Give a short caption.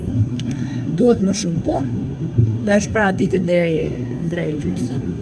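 Steady low rumble of a car's cabin on the move, with a woman talking over it in short phrases.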